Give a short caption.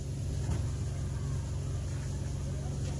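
A steady low hum.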